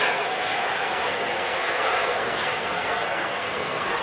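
Airbus A319's CFM56 turbofan engines running, a steady rush of jet noise.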